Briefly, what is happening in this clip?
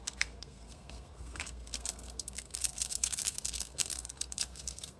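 Packaging being handled: a paper insert and a thin clear plastic sheet rustling and crinkling.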